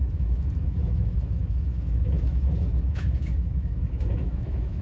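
Vande Bharat Express electric multiple-unit train running at speed, heard inside the coach as a steady low rumble, with a couple of sharp clicks about three and four seconds in.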